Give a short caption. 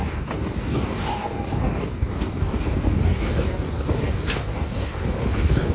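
Wind buffeting the microphone aboard a sailboat under way, a steady low rumble over the wash of sea water.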